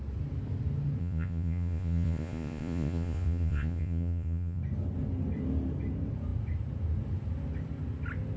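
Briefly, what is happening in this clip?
Yellow-vented bulbul giving short chirps and calls.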